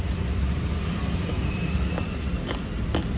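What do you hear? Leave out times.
Steady low rumble of road traffic.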